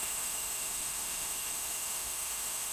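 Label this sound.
water hose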